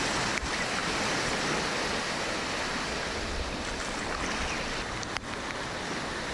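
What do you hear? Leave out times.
Flood-swollen river rapids rushing and churning around a whitewater kayak, a loud, steady roar of water heard from right in the boat.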